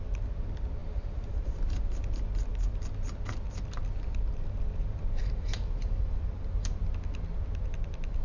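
Small irregular metallic clicks and scrapes of a precision Torx screwdriver working the battery screws of a 2012 11-inch MacBook Air, with a cluster of clicks in the middle, over a steady low rumble.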